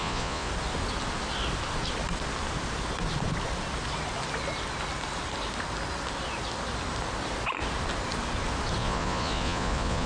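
Mute swans calling over a steady hiss: a few faint, short high calls and one short, louder call about seven and a half seconds in, with a few sharp clicks.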